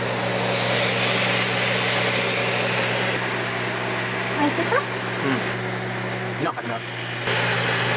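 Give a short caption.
Food sizzling in a frying pan over a steady low hum.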